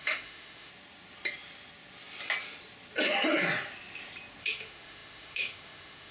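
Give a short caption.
Small taps and clicks of tools and objects being put down and handled on a workbench.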